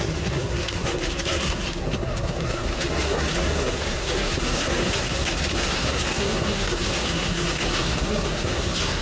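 Concrete mixer truck's diesel engine running steadily while it turns the drum and discharges concrete down the chute, with scattered short clicks and scrapes throughout.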